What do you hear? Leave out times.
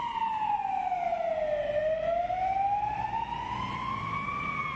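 Police car siren in slow wail mode.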